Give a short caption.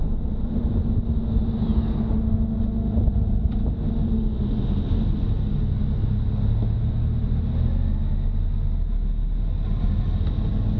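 Motorcycle engine running at town speed, with wind buffeting the microphone.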